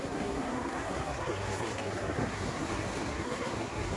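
A taxi driving past on a wet road, its tyres hissing on the wet asphalt with a steady swish.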